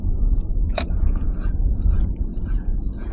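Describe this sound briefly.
Low wind rumble on the microphone, with scattered small clicks and ticks.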